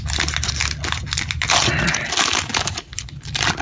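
Foil wrapper of a Pokémon trading-card booster pack crinkling and tearing as it is pulled open by hand. The pack is a hard one to open, and the wrapper gives a run of irregular crackles.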